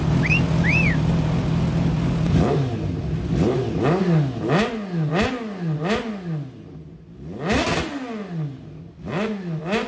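Kawasaki Z H2's supercharged inline-four, cat-deleted and breathing through a single R9 carbon slip-on exhaust. It idles steadily for about three seconds, then is revved in a string of quick throttle blips, the pitch rising and falling with each.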